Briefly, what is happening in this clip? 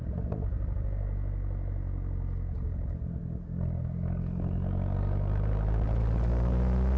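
Fiat 500 Abarth's turbocharged 1.4-litre four-cylinder heard at the tailpipe while driving, distorted by wind noise and clipping.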